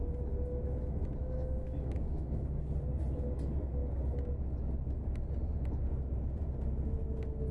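Ride inside a moving trolleybus: steady low rumble of the running gear and road, with an electric whine from the drive that fades out in the middle and comes back near the end, and a few light rattling clicks.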